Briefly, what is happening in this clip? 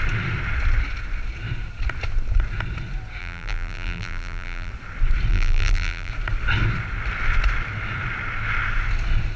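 Mountain bike running fast down a rough dirt singletrack, heard from a helmet-mounted camera: wind buffeting the microphone as a low rumble that swells and fades, over a steady rushing hiss from the tyres and a rattling bike. Sharp knocks from bumps in the trail come now and then.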